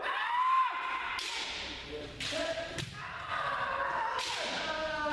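Kendo sparring: bamboo shinai striking armour with sharp cracks, about five strikes, each followed by long drawn-out kiai shouts from several practitioners, echoing in a gymnasium.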